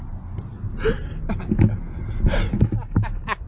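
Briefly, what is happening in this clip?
Low rumble of wind on the camera microphone, with scattered clicks, knocks and handling rustles, and a few short breathy vocal sounds from the skater.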